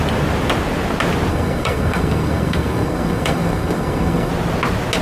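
Plastic snap clips on a Dell 3100 2-in-1 Chromebook's display lid clicking loose as a pry tool is worked along its edge: about nine sharp clicks at irregular intervals.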